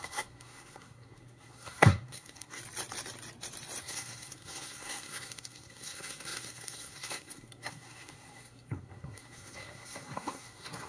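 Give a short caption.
Packaging being handled: plastic bags and tissue paper rustling and crinkling while a cardboard box and insert tray are moved about, with irregular sharp knocks and taps.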